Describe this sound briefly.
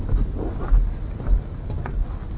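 Insects trilling steadily in a high pitch, with a faster pulsing chirp beneath it, over soft irregular footfalls on a wooden boardwalk.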